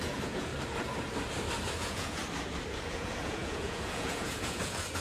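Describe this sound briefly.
Loaded coal train's hopper cars rolling past close by.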